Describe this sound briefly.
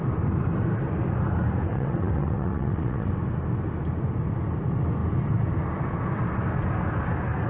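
Steady road and engine noise of a moving car, heard from inside the cabin at highway speed.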